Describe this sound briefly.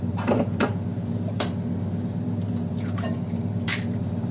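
Eggs beaten in a glass bowl with a wire whisk.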